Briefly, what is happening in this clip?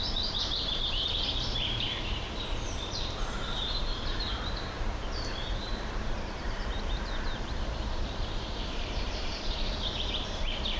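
Wild songbirds singing.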